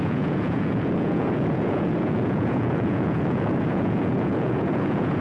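Motorcycle cruising at steady speed on a highway: a loud, unbroken rush of wind on the microphone over the engine and road noise.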